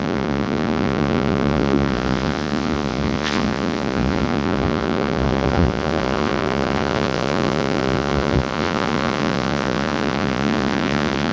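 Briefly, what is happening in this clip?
Car driving slowly, heard from inside the cabin: a steady engine and road noise.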